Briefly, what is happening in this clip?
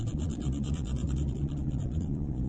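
Green coloured pencil lightly rubbing back and forth on paper, a faint steady scratching of soft strokes, laying a light layer over yellow to blend them.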